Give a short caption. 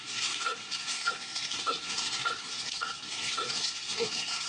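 Old diesel engine and its belt-driven line shaft, pulleys and bandsaw running steadily.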